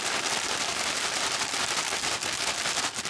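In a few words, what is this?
chip bag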